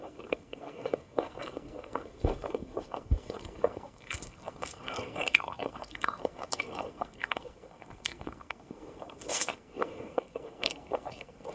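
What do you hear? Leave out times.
Close-up eating of momos (dumplings): biting and chewing with irregular sharp mouth clicks and smacks throughout.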